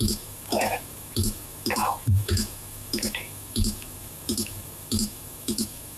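Computer mouse clicking quietly and evenly, a little under two clicks a second: repeated right-clicks and menu picks to duplicate a list entry over and over.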